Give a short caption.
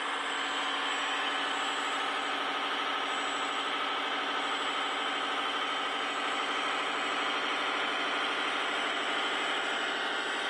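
Diesel engine sound from a radio-controlled construction machine's sound module, running steadily. It sounds thin, with almost no deep bass.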